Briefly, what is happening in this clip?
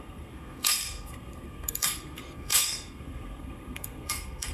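Custom Spyderco Paramilitary 2 folding knife with titanium scales being flicked open and closed again and again: sharp metallic snaps as the blade swings out and locks, and clicks as it is shut. The snaps are irregularly spaced, some in quick pairs.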